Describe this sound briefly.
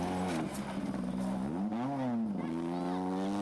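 Rally cars driven hard through gravel corners, engines revving high, the pitch climbing and dropping again and again with throttle and gear changes.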